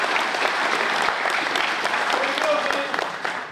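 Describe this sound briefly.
Audience applauding steadily, with a few short cheers rising above the clapping.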